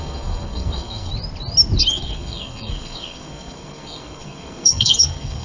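Small songbird singing: a quick trill, then a run of fast down-slurred notes, and a second twittering phrase with a trill about four and a half seconds in, over a low steady background rumble.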